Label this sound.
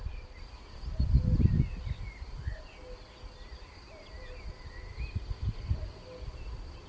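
wind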